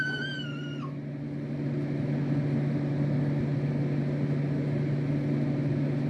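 A steady low hum, like a household appliance or fan running. It is broken about half a second in by one brief high-pitched squeal that rises, holds and dips slightly as it ends.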